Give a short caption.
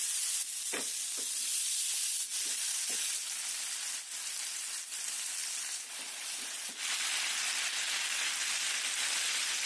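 Chili-tomato sauce and eggplant frying in oil in a nonstick pan: a steady, loud sizzle that changes level abruptly several times. A few light knocks of a wooden spatula against the pan come through it.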